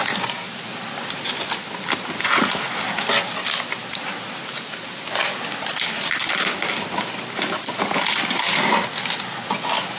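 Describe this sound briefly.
Foil trading-card pack wrappers crinkling and cardboard rustling as hands sort sealed 1991-92 Upper Deck basketball packs in their box, with irregular sharp crackles and clicks.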